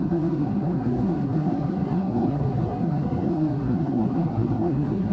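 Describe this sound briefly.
Steady cabin noise of a Boeing 747-400ER in cruise: an even, unbroken rush of engines and airflow heard from a window seat behind the wing.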